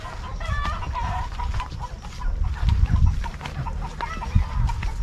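Chickens clucking: a steady string of short calls, with a low rumble about two and a half seconds in.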